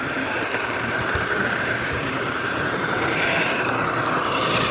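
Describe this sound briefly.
HO-scale model train running along the layout track, heard from a camera riding on the train.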